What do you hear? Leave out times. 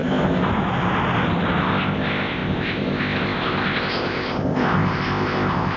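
Jet ski running at speed over open water: a loud rush of wind and spray over the microphone, with the engine's drone underneath rising and falling in pitch as the throttle and waves change.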